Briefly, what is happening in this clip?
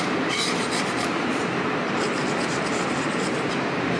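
Snap-off utility knife blade scraping the side of an unfired clay mug in short, repeated rasping strokes. The strokes come in bunches.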